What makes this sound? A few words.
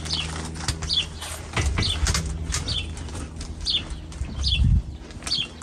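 bird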